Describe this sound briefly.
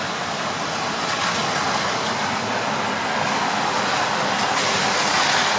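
Steady rain falling.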